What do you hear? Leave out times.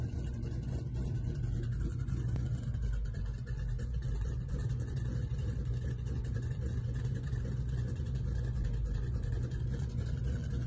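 Supercharged V8 of a 1968 Chevrolet Camaro SS idling steadily and cleanly, heard from behind at the exhaust tailpipes.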